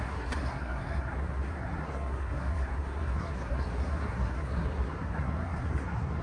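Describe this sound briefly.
Outdoor ambience: a steady low rumble with birds chirping faintly now and then.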